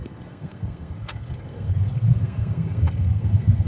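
Low rumble of a moving vehicle heard from inside its cabin, getting clearly louder about two seconds in, with a few light clicks.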